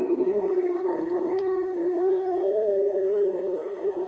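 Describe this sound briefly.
A group of wolves howling together in chorus: several long, overlapping howls that slide up and down in pitch.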